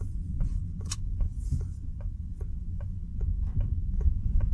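A car's turn indicator ticking steadily, about two to three clicks a second, over the low, steady rumble of the engine and tyres heard inside the cabin.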